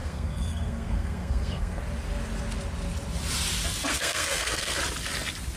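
Hot water poured from a large round iron griddle pan into a metal bucket. The splashing pour starts about three seconds in, is loudest just after it begins, and tails off into a trickle after a couple of seconds.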